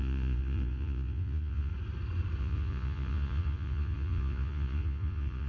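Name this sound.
motorcycle engine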